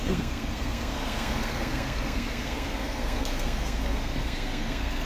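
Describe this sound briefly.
Rain and traffic on wet roads: a steady, even hiss.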